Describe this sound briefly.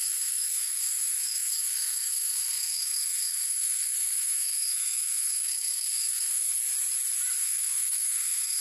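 Insect chorus, crickets among them.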